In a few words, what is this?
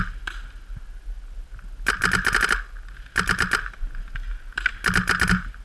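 paintball marker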